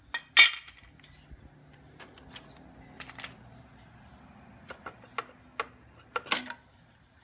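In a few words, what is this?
hand tools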